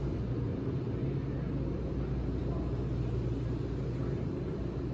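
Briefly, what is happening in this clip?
Metro-North electric commuter train, M8 cars, standing at a platform: a steady low electrical and ventilation hum.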